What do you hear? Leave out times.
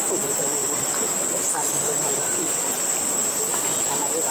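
A steady, high-pitched insect drone, as from crickets or cicadas, with faint short squeaks and chirps scattered through it.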